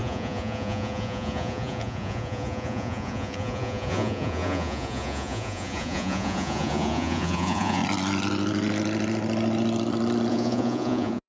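Ford GT40 replica's V8 idling steadily, then pulling away with its engine note rising gradually over the last several seconds.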